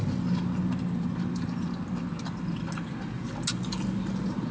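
A person chewing and biting into a french fry: soft, wet mouth sounds with a few small clicks, one sharper near the end, over a low steady hum.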